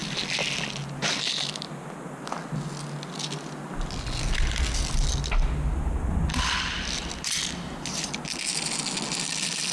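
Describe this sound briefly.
Footsteps crunching over rubble and debris.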